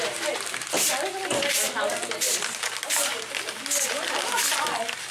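Hand-pumped trigger spray bottle squirting water onto crumpled paper: a run of short hissing squirts, about one every half second to second. Children talk in the background.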